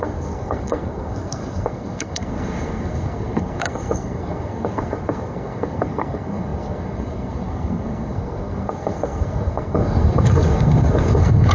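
Scattered small clicks and knocks of hands handling a lighter, a tealight holder and a glass jar lantern. From about nine seconds in come louder rustling and handling noises, with one sharp knock.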